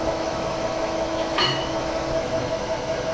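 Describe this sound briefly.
Motor-driven tofu-making machinery running steadily: a constant electric hum over the sound of liquid being pumped or poured.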